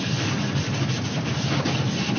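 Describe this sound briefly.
A sponge loaded with ink being rubbed quickly back and forth over designer paper: a faint, scratchy rubbing in rapid, even strokes as the ink is smeared onto the paper.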